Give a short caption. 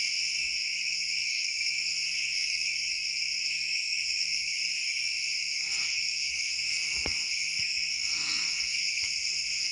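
Steady night chorus of crickets and other insects, several layered high-pitched trills running without a break, with a couple of faint clicks.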